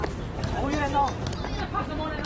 Erchong Floodway, New Taipei City - play baseball
Father is teaching kids to play baseball, Rode NT4+Zoom H4n
Sanzhong District, New Taipei City, Taiwan, 12 February 2012